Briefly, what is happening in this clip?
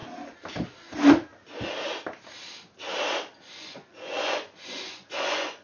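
Large latex balloon being blown up by mouth.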